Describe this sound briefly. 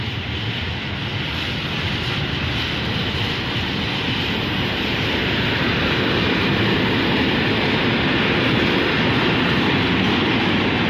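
Freight train of container wagons rolling past at speed.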